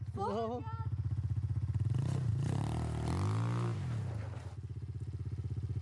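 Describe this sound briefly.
Sport quad's engine revving up and down as the quad is slid round in tight circles on loose dirt.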